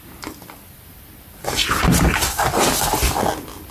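A paperback book being handled and turned over in the hands, its cover and pages rustling with small taps for about two seconds, starting one and a half seconds in.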